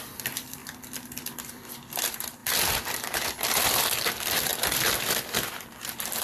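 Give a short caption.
Clear plastic packaging crinkling and rustling as it is handled and pulled open, going on almost without pause.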